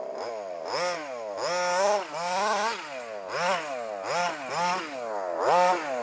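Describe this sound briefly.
Baja RC buggy's 28.5cc two-stroke engine with a Mielke side-mounted pipe, revved in a quick series of short blips that rise and fall.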